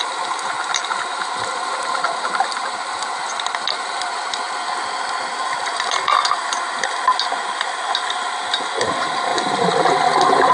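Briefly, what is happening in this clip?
Underwater sound of divers on a reef.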